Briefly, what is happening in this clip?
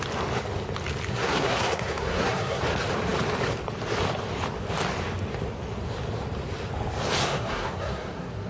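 Wind gusting through bare trees and over the microphone, swelling in rushes several times, with a faint steady low drone underneath like a distant motor.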